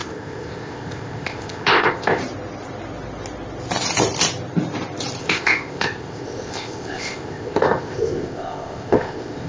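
A butcher's knife clinking and tapping against a wooden chopping board in irregular sharp knocks while membrane and fat are cut away from a rack of breast ribs.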